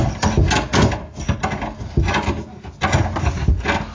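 Channel-lock (tongue-and-groove) pliers gripping and turning the coupling nut of a faucet supply line, giving a run of irregular metallic clicks and knocks as the nut is tightened.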